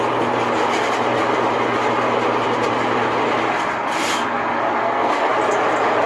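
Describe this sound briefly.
RIDGID K-60 sectional sewer machine's electric motor running steadily as it spins 7/8-inch cable into a clogged areaway drain.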